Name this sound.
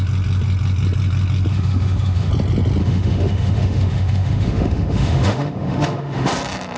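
car exhaust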